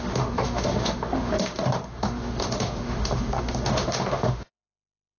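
A fast, irregular run of small clicks and taps, like small hard items being handled close to the microphone, over a low steady hum. It cuts off suddenly to silence near the end.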